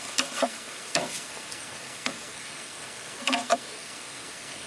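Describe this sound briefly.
A hand tool rasping and scraping on wood, as in sawing or shaving.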